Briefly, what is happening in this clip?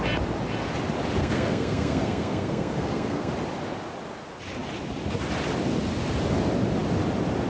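Ocean surf.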